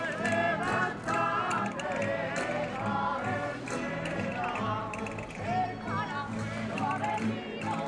Av. de Castellón, Villafranca del Cid, Castellón, Espanya - Ronda de Sant Antoni 2022
La Ronda de Sant Antoni passa per l'avinguda Castelló. S'escolten els coets dels dimonis i després passa la rondalla i els cantadors de jotes (d'esquerra a dreta).
Castelló / Castellón, Comunitat Valenciana, España, 27 February 2022, ~12:00